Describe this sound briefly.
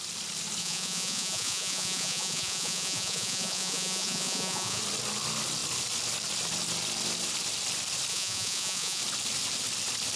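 Backyard waterfall splashing and trickling over stacked stone ledges into a pond.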